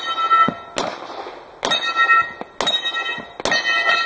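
Handgun shots, five of them about a second apart, each followed by the ringing clang of a steel plate being hit on a Texas star target.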